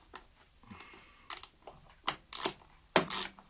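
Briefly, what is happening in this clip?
Hand ratchet clicking in short irregular runs as it works a small bolt loose from the generator's plastic housing.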